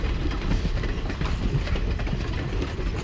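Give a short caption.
A steam-hauled train of wooden passenger coaches rolling past, its wheels clicking over the rail joints.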